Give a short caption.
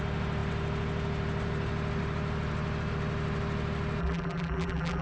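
Deutz 5206 tractor's air-cooled three-cylinder diesel engine running steadily under load, pulling a tine cultivator, heard from inside the cab.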